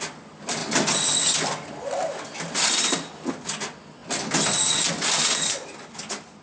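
Fully automatic strapping machine running its strapping cycle: repeated whirring bursts of the strap feed and tensioning motor with a high whine, about five in a row, each lasting about half a second.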